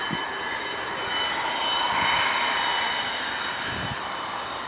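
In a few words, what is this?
jet engine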